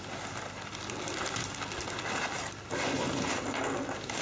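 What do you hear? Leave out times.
Cotton rope being wound by hand around a wreath base padded with crumpled paper under fabric: irregular rustling and crinkling, with occasional light clicks.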